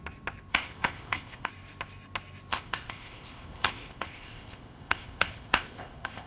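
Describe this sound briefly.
Chalk writing on a blackboard.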